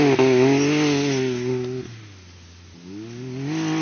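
Rally-raid car's engine pulling hard as it drives away up a dirt slope. It drops off suddenly about halfway through, then builds again with a rising pitch near the end.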